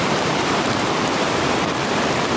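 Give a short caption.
Swollen river in spate after heavy rain, its rushing water making a steady, even roar of noise.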